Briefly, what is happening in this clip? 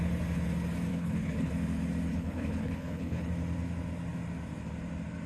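A vehicle's engine running steadily at low revs.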